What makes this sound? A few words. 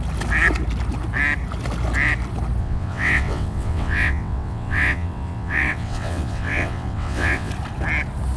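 duck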